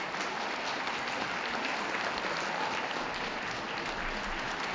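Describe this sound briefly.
Audience applauding steadily.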